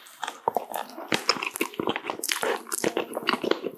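A soft, powdered green tea mochi being pulled apart close to the microphone: a dense run of small sticky crackles and squishes as the chewy rice-cake skin stretches and tears.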